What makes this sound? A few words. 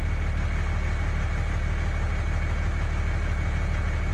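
truck engine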